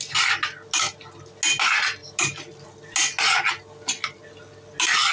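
Metal spoon scraping and clinking against a stainless steel saucepan while glass noodle salad is tossed and mixed, in a string of short, irregular strokes, the longest near the end.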